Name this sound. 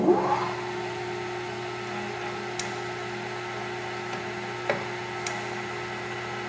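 lathe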